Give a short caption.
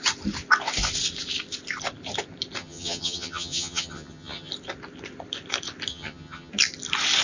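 Close-miked eating sounds: a person chewing mouthfuls of rice and butter chicken curry, with wet mouth clicks and smacks coming in quick, irregular runs.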